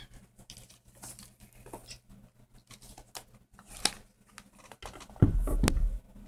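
Light handling noises: scattered small clicks, taps and rustles as a multimeter and its test leads are set up. About five and a half seconds in, a heavy low bump of the camera being handled, then a sharp click near the end.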